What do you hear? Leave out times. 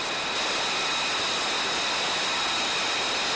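F-35A Lightning II's Pratt & Whitney F135 jet engine running steadily: a loud rushing noise with a high whine.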